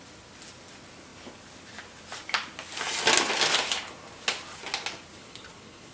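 Paper packaging being handled: a few sharp clicks about two seconds in, then about a second of loud crinkling rustle, then scattered clicks that die away.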